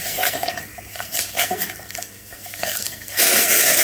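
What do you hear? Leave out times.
Kitchen handling sounds: crinkling and short clicks as food and glasses are handled.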